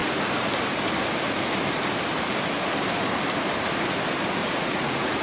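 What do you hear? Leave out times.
Steady rush of water from a rocky mountain stream and a small cascade, with water running down a hollowed-log wooden flume.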